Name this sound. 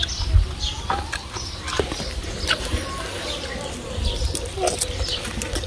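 rooster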